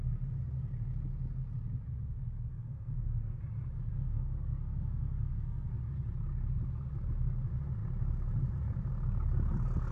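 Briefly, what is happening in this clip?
Diesel freight locomotive's engine working hard as it pulls a train away, growing louder as it comes closer.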